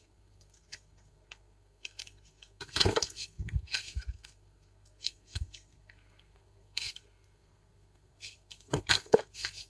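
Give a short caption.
A knife shaving thin curls off a bar of dry, hardened soap: short crisp scraping and crackling strokes at irregular intervals, with brief quiet gaps between them.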